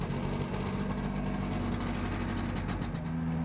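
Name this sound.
aircraft engine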